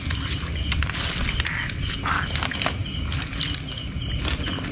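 Night chorus of crickets and other insects: a steady high-pitched trilling on several pitches, over a low rumbling noise with scattered soft clicks.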